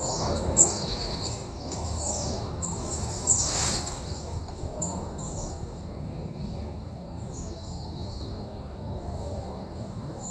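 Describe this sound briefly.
Woodland birds calling and chirping.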